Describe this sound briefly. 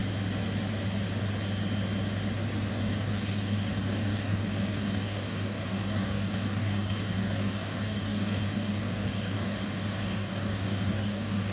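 Twin-engine jet airliner's turbofan engines running steadily at taxi power, close by, with a steady high whine over a low hum.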